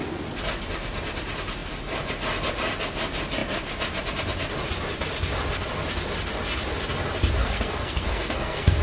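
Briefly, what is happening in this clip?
Paintbrush rubbing and scratching across canvas in close, repeated strokes.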